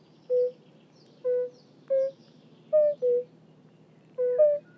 a pair of fire-bellied toads(Bombina bombina) singing.
Utenos apskritis, Lietuva, 13 June 2022